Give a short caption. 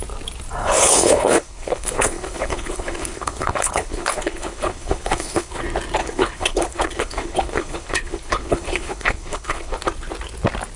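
Close-miked eating sounds: chewing and biting soft oden pieces, fish cake and kelp knots, with wet smacking and clicks. A few louder wet mouth sounds come at intervals.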